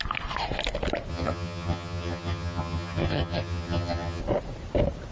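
Irregular clicks, knocks and scrapes of hands and camera handling among creek rocks and shallow water as a newt is set back in, the sharpest knock about three seconds in.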